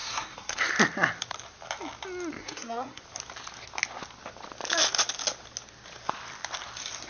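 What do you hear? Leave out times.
Gift-wrapping paper crinkling and rustling in small, uneven bursts, with an occasional tear, as small hands grab and pull at wrapped boxes. Short vocal sounds come and go in between.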